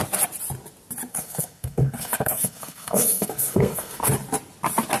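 Cardboard box being opened by hand: irregular scrapes, taps and rustles as the flaps and lid are pulled open and rub against each other.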